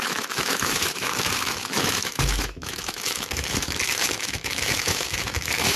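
Clear plastic bag of buns crinkling and crackling as a hand opens it and handles it, with a brief pause about two and a half seconds in.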